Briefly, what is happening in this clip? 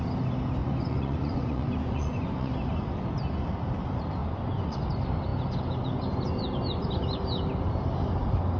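Small birds chirping.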